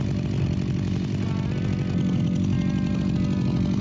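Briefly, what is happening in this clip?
Two-stroke chainsaw being started after sitting unused, with a carburettor that needs tuning. It fires in about eight quick loud bursts and dies.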